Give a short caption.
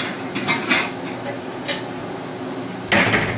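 A metal wok ladle scrapes and clanks against a wok as fried noodles and bean sprouts are stirred and tossed.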